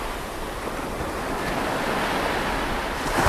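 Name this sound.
ambient noise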